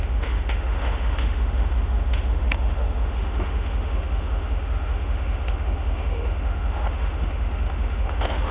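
Footsteps crunching over ice-glazed ground and snapping twigs from ice-laden fallen branches, in a few scattered sharp crackles. A steady low rumble lies under them throughout.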